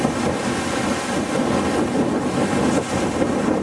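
Steady wind noise buffeting the microphone, over the rush of ocean surf on a beach.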